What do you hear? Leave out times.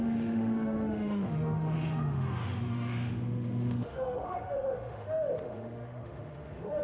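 Drift car engine held at high revs with tyre noise as the car slides sideways.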